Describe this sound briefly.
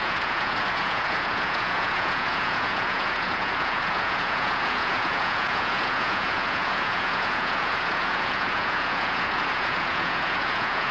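Studio audience applauding: dense, steady clapping that holds at one level.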